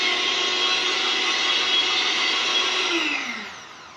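Handheld electric mixer running steadily with its beaters in a stainless steel bowl of batter. About three seconds in it is switched off and the motor winds down with a falling whine, and a sharp click follows near the end.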